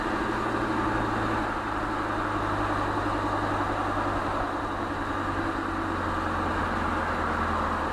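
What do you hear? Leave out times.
Porsche 911 Carrera 4's flat-six engine and exhaust running under way, heard close to the tailpipes over steady road and tyre noise. The engine note changes pitch a few times as the car's speed changes.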